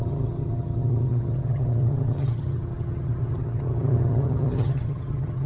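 Audi S3 (8Y) 2.0-litre turbocharged four-cylinder fitted with a DBV2 4-inch downpipe, cruising at about 3,000 rpm at 60 mph. Heard from inside the cabin, it is a steady low exhaust drone over road noise.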